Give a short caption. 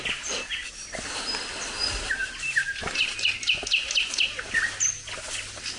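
Songbirds singing.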